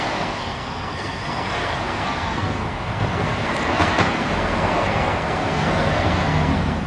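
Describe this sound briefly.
Passing road traffic.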